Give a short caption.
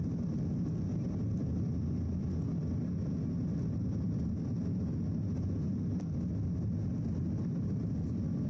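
Jet engines of a SpiceJet Boeing 737 heard from inside the cabin during the takeoff roll: a loud, steady rumble.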